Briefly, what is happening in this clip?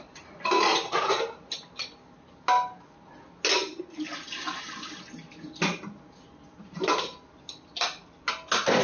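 Aluminium pressure cooker being opened and handled: a series of irregular metal clanks and knocks, some ringing briefly.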